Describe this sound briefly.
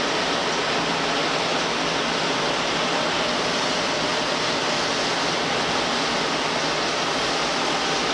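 Six-spindle Cone automatic bar lathe running under power, a loud, steady rushing noise of the machine at work with a faint steady hum in it.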